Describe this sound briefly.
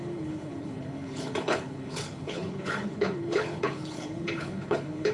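Metal cookware clanking and clinking: a pot lid and utensils knocking against a large cooking pot on a gas stove.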